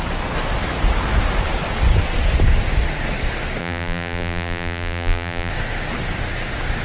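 Shallow creek water running over rocks: a steady rushing hiss, with a brief low rumble about one to two seconds in.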